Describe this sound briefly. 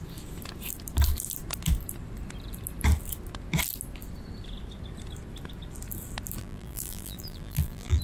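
Marinated raw chicken breast pieces squeezed and pushed onto a bamboo skewer by hand on a wooden cutting board: irregular close-up wet squelches and crackles.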